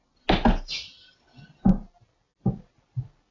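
About seven short, sharp clicks at irregular intervals from a computer keyboard and mouse while a condition is entered in a software dialog.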